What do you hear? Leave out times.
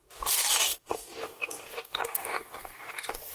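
Close-up chewing of McDonald's chicken nuggets: crisp crunching and mouth clicks as a nugget is bitten and chewed.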